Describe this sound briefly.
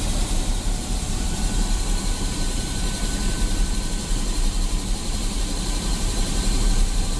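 Eurocopter AS350 B2 Écureuil helicopter running, heard from inside the cabin: its Turbomeca Arriel turboshaft engine and main rotor give a steady loud noise with a deep low throb and thin high whines that drift slightly in pitch.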